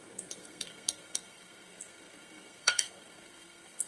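Light glass clinks from a brown glass beer bottle and a stemmed beer chalice being handled as the pour finishes. There are several small ticks over the first two seconds, then a louder double clink about three seconds in.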